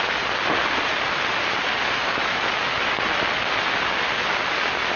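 Steady hiss of an old film soundtrack, with a few faint clicks and pops.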